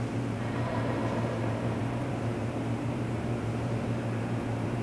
The University of Texas at Austin, Austin, TX, USA - PCL Stairwell/Library Cellphone Zone
Recorded on the 6th floor of the Library stairwell, capturing students talking on their cellphones below. Equipment: Marantz PMD661 and a stereo pair of DPA 4060s.